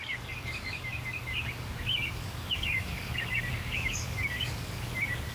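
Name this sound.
waterfall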